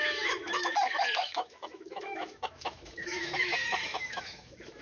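Chickens clucking in a run of short calls, loudest about a second in, followed by a longer drawn-out call about three seconds in.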